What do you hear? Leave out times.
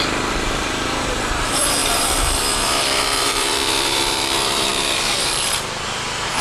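Tram running along its track: steady rumble and rattle of wheels on rails.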